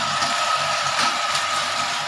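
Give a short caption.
Electric-motor-driven bamboo strip slicing machine running.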